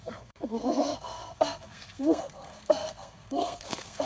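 A string of short vocal sounds, several a second, each bending up and down in pitch.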